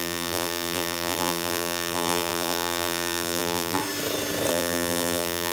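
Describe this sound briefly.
Electric hand mixer with a single beater running at a steady speed, beating thick batter in a glass bowl, with a few sharp clicks along the way.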